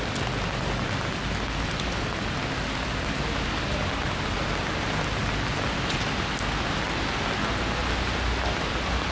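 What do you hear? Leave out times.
Steady rain falling, an even hiss dotted with the ticks of single drops.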